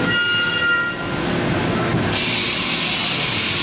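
Haas VF-3 vertical machining center doing a tool change: a short high whine early on, then a click about two seconds in followed by a steady hiss, over the constant din of running machines.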